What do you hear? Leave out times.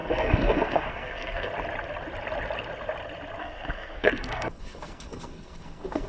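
Muffled water rushing and bubbling heard underwater beside a hooked smallmouth bass splashing at the surface.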